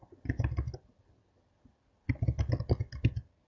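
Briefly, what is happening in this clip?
Computer keyboard keys clicking in short runs as a web address is typed into a browser.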